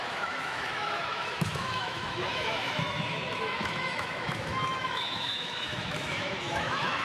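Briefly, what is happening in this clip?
Volleyball rally in a large gym: the ball struck by hands and hitting the hardwood court in sharp smacks, while players and spectators call out almost continuously.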